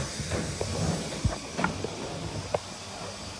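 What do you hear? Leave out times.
A Dyson vacuum cleaner running steadily, heard as an even hiss.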